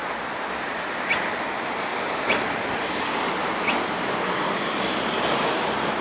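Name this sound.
bird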